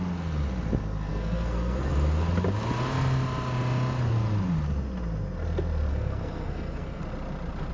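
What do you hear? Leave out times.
Renault Duster 4x4's engine pulling in low gear through a river crossing and up the bank.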